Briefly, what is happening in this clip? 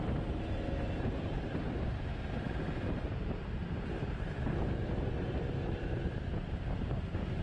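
Motorcycle ride at speed on a Yamaha 125Z fitted with a Kawasaki Ninja R two-stroke single engine: the engine note rises and falls a few times with the throttle, under heavy wind noise on the microphone.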